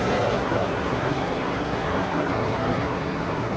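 Small sea waves washing over shoreline rocks, the hiss of the wash slowly dying down.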